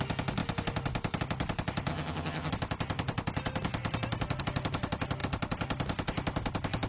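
Belt-fed machine gun firing one long continuous burst of fully automatic fire, about ten shots a second.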